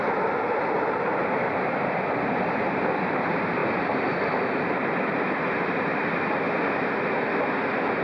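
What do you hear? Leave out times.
InterCity passenger coaches rolling past on the rails: a steady rushing rumble that does not rise or fall.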